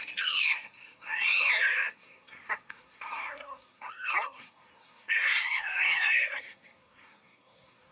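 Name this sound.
baby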